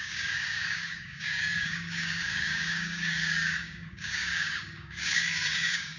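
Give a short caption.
Small DC gear motors of a homemade RC car running with a steady gearbox whine.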